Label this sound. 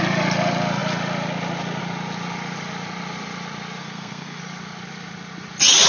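vehicle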